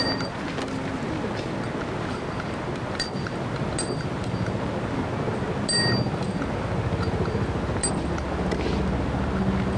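A kea pecking at a bicycle's handlebar bell, ringing it with five short, sharp dings at irregular intervals.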